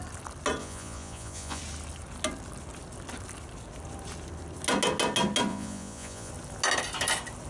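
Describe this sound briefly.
A spoon stirring a simmering chicken curry in a pan, knocking and scraping against the pan now and then.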